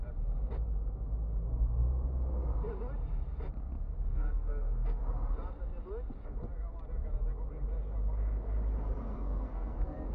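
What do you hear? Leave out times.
Steady low rumble inside a car's cabin, picked up by a dashcam, as the car idles and creeps forward in slow traffic.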